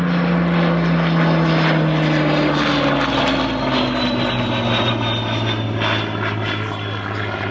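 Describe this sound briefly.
Spitfire LF Mk.Vb's Rolls-Royce Merlin V12 engine and propeller flying manoeuvres overhead, the engine note gliding down and up in pitch again and again as the aircraft passes and changes power.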